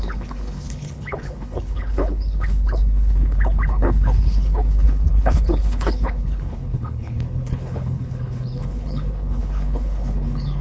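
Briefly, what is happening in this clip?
Japanese quails dust-bathing in loose soil: short fluttering and scuffing strokes as wings shuffle and feet scratch in the dirt.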